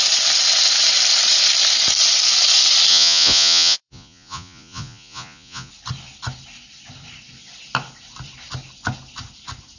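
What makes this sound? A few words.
knife chopping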